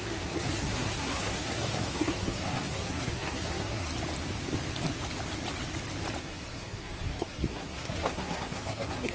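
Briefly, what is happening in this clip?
Kayak paddling: water swishing and trickling off the paddle blades.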